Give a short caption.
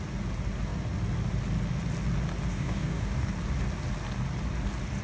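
Beef bulgogi simmering in a frying pan on a portable gas stove while a silicone spatula stirs it: a steady low rumble under a faint hiss, with a few faint clicks.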